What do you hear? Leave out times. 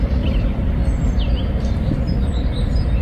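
Several small songbirds chirping and singing, many short high calls overlapping, over a steady low rumble.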